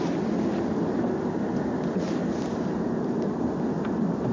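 A steady low rumble, with a couple of light clicks; the clearer click comes about two seconds in.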